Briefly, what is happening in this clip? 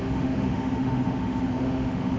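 Small petrol engines of leaf-clearing equipment, a ride-on mower with a grass-catcher and leaf blowers, running at working speed.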